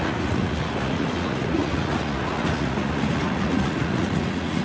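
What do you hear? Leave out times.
Freight train of covered hopper cars rolling past, a steady rumble of steel wheels on rail with repeated clicks as the wheels cross rail joints.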